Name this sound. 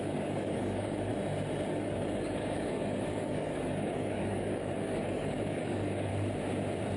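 ship launch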